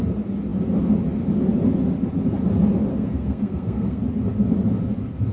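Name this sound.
train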